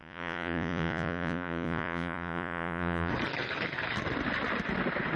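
Thunder rumbling with rain: a noisy, crackling rush that starts about half a second in.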